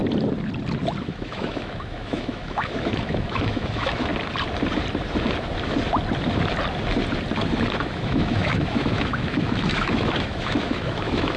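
Small waves lapping and slapping against the hull of a Hobie Revolution 13 kayak in irregular little splashes, with wind buffeting the microphone.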